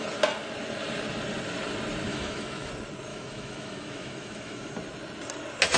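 Propane camp stove burner running with a steady hiss. Near the end, a quick run of metal knocks and clinks as a steel pot is moved on the stove's grate.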